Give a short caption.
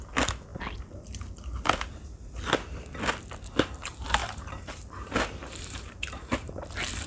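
Close-miked eating sounds: chewing of rice and chicken curry eaten by hand.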